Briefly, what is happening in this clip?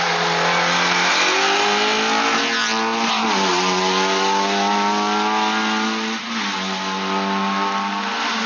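Racing Alfa Romeo hatchback's 1600 cc engine revving hard, its pitch climbing and falling again and again as it accelerates and lifts between slalom cones, with several short sharp drops in the revs.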